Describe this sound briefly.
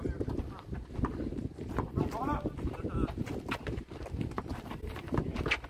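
Basketball being dribbled on a concrete court, a string of short sharp bounces, with players' voices calling out. A steady low rumble of wind on the microphone lies underneath.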